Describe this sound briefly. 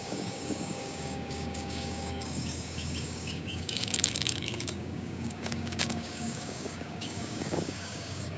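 Aerosol spray-paint can hissing in short bursts with pauses between them.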